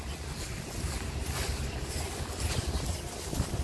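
Wind buffeting a phone's microphone: a low rumble that rises and falls with the gusts.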